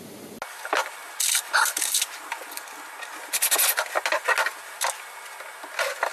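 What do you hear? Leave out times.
A wooden workpiece, screws and a cordless drill being handled on a workbench.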